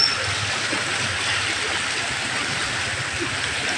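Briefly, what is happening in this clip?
Floodwater of the swollen Indus River rushing past the bank, a steady even wash of water noise.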